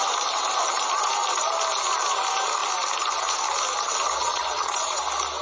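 Steady crowd noise from a church congregation, with many faint voices blended into it.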